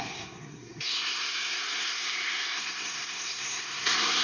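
Angle grinder cutting along the edge of a steel sword blank, a steady hissing grind. It starts suddenly about half a second in and gets louder about three and a half seconds in.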